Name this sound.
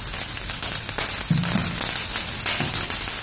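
sizzling butter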